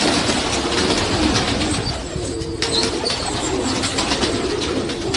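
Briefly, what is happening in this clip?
A flock of black Iranian (Zagh) pigeons cooing together, many low coos overlapping into a continuous chorus.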